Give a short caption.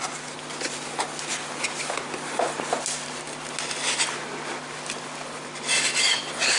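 Wooden bow drill set being handled, with scattered light rubs and knocks of wood and cord.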